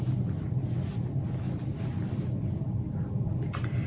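Block-printed cotton fabric rustling faintly as it is handled and folded, over a steady low room hum, with one brief sharp click near the end.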